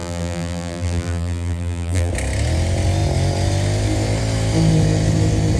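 Small engine of concrete-placing machinery running steadily with a buzzing drone, its pitch wavering briefly about two seconds in, where two sharp knocks sound.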